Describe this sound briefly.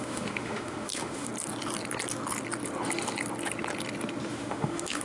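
Close-miked biting and chewing of a soft white-bread sandwich filled with strawberry jam, cream and cheese: a string of small wet mouth clicks and smacks, with no talking.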